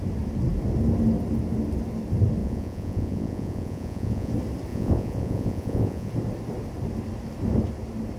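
Thunder rumbling almost without a break from a severe thunderstorm with nearly continuous lightning, swelling louder several times.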